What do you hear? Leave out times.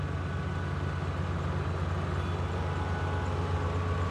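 Kubota ER448 four-row, 48-horsepower combine harvester running as it cuts rice: a steady low engine hum with several steady higher whining tones over it, growing louder as it comes closer.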